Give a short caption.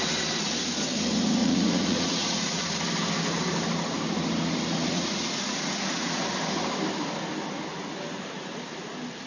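Class 159 diesel multiple unit pulling out of the station, its underfloor Cummins diesel engines working under power as it accelerates past.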